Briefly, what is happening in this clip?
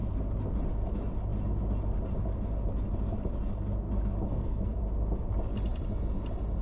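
Steady low engine drone and road noise from inside a vehicle driving on a highway.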